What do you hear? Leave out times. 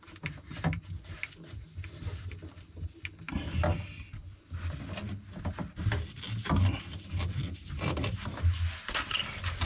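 Hands working a white plastic condensate pipe into place against a boarded wall.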